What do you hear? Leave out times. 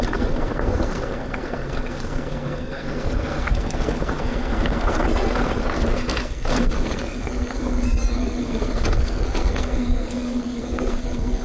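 Mountain bike rolling along a dirt singletrack trail: steady tyre noise with many small clicks and knocks of rattling parts, and wind rumbling on the microphone.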